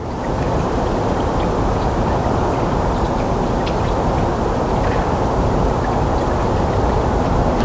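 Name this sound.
noise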